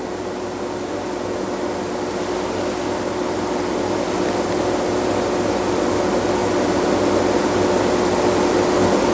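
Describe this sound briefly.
A steady hum with a few held tones, slowly growing louder.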